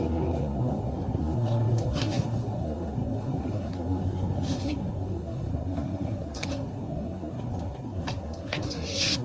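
A person eating: a few small clicks and smacks, from a plastic fork in a plastic takeout tray and from chewing, over a steady low rumble.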